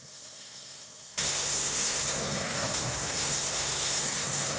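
Oxygen-propane torch flame played into a melting crucible: a steady rushing hiss that jumps much louder about one and a half seconds in.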